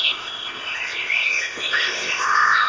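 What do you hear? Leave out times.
Small birds chirping repeatedly in the background, over low background noise.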